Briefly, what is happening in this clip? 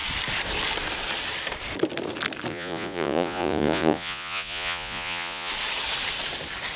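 Strong wind buffeting the microphone while the fabric of an ice-fishing tent rustles and flaps as it is taken down and folded.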